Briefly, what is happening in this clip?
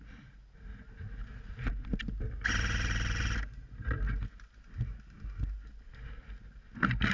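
Footsteps crackling over twigs and needles on a forest floor, with rumble from the movement of a body-worn camera.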